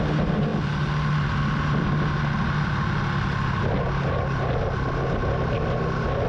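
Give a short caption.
Archive AM60 125cc single-cylinder motorcycle engine under way. Its revs repeatedly rise and drop back as it goes through the gears.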